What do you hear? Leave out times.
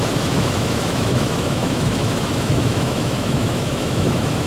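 Heavy rain pelting a car's roof and windshield, heard from inside the car: a dense, steady downpour with a low drumming rumble under the hiss.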